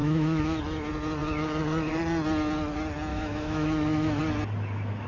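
A flying insect buzzing steadily, its pitch wavering slightly, cutting off suddenly about four and a half seconds in; a low hum follows.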